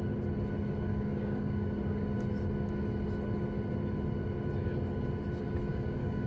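Steady cabin drone of a Boeing 737 MAX 8 standing with its CFM LEAP-1B engines at idle, heard inside the cabin. A low hum carries several steady whining tones above it, with no change in pitch or level: the engines have not yet spooled up for take-off.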